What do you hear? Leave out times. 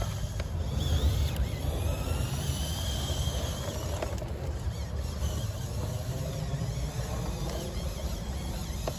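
LEGO Technic RC car's electric motors and CVT gear train whining as it drives at full power, the pitch rising and falling again and again as the transmission shifts ratio.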